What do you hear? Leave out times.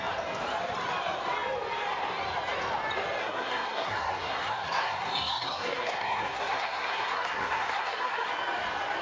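A basketball dribbling on a hardwood gym floor over the steady chatter and calls of a large crowd in the stands.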